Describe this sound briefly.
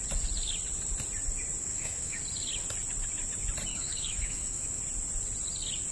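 A steady, high-pitched insect drone.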